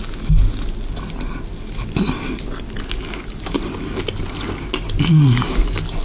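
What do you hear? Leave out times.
A person chewing a mouthful of lamb shish close to the microphone, with faint wet mouth clicks.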